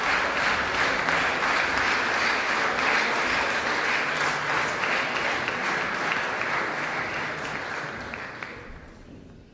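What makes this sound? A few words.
applause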